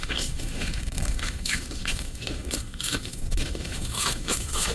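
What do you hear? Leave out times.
Close-miked eating sounds from a meal of beef ribs, stir-fried water spinach and raw petai: biting and chewing, with a steady run of small crunchy and wet clicks.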